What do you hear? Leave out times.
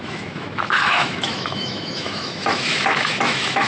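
Dry mud and dirt lumps crumbled by hand over a bucket of dry dirt: scattered crisp crackles and crunches.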